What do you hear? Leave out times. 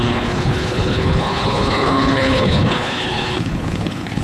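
Radio-controlled aerobatic model airplane's engine and propeller running at high revs, a loud continuous buzz whose pitch rises and falls as the plane throttles and manoeuvres.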